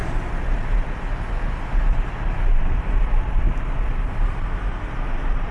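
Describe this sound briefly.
Steady road noise of a moving car heard from inside the cabin.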